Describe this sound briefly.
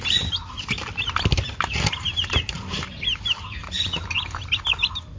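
A brood of young chicks peeping continuously, a busy chorus of short, high peeps with a few sharp clicks among them.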